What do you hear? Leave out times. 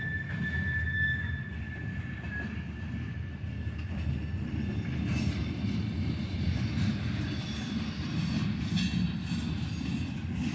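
Freight cars of a mixed manifest train rolling past, a steady low rumble of steel wheels on rail.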